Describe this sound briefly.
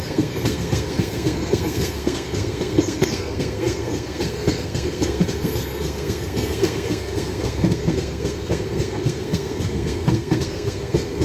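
Moving train heard from a carriage window: a steady low rumble of wheels on the rails, with frequent clicks and clatter from the wheels over the track.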